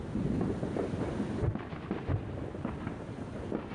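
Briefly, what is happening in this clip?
Neighbourhood fireworks going off all around at a distance: a continuous rolling rumble of booms.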